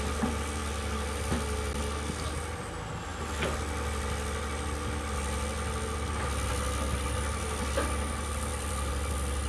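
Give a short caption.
Old Komatsu hydraulic excavator's diesel engine running steadily while it digs.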